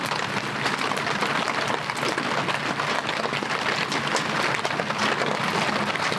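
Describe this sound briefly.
Heavy rain falling steadily on tent fabric: a dense, even patter of countless drops.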